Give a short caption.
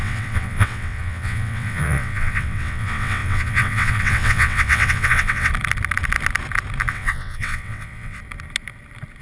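Car driving along snow-packed streets, picked up by a camera mounted outside on the hood: a continuous rumble of engine, tyres and wind that swells and fades.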